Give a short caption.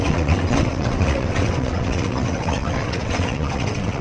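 Cabin noise inside an intercity coach: engine and road rumble with rattles.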